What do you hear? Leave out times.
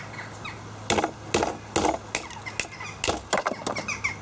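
Hammer blows on a screwdriver with its tip cut off, used as a punch to drive the cut copper windings out of an electric motor.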